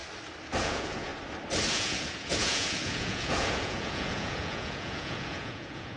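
Thunder: five sharp cracks about a second apart, each fading into a rumble that carries on.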